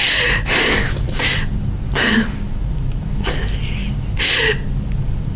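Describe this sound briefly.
A woman's quiet, breathy, mostly silent laughter.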